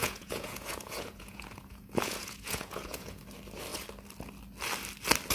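Homemade paper squishy, paper wrapped in shiny tape, being squeezed and handled, crinkling and crackling in irregular bursts.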